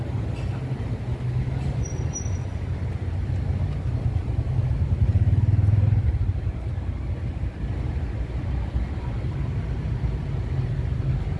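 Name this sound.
urban ambience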